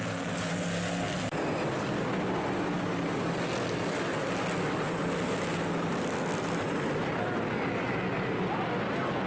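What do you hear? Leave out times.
Engines of dirt modified race cars running at racing speed as a pack, loud and continuous, with abrupt shifts in the sound a few times where the footage is cut together.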